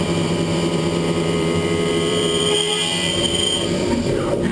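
Haas Super Mini Mill 2 CNC spindle driving a 50 mm Iscar face mill through a 1 mm-deep facing cut, a steady whine of several held tones. The tones drop away about four seconds in, and there is a sharp knock near the end.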